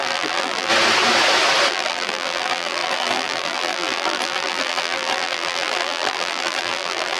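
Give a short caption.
Steady rain falling on forest foliage, an even hiss without a break.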